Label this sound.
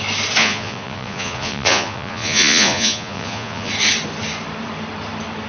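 office chair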